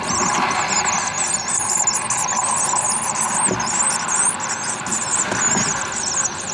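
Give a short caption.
Common swift chicks twittering continuously in a high, rapid chatter inside the nest box.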